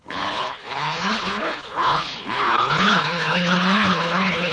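A chainsaw engine bursts into life and runs loudly, its pitch rising and falling in quick waves as it is revved.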